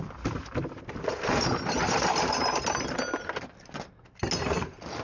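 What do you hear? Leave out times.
Cardboard boxes of small metal fittings being rummaged and shifted: cardboard scraping and metal parts clinking and rattling.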